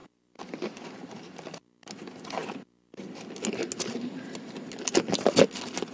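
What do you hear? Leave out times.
Irregular crinkling, crackling and tearing of tape with close handling noise as beige tape is pulled off the roll and wrapped around a small camcorder.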